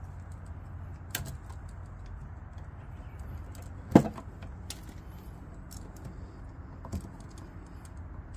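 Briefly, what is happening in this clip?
Hand tools and stiff copper wire being handled at a switch box: scattered small metallic clicks and clinks, with about four sharper knocks.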